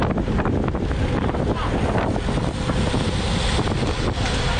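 Heavy wind buffeting on the microphone of a camera on a road bike riding at race speed in a group: a loud, steady roar with a few sharp clicks, one stronger near the end.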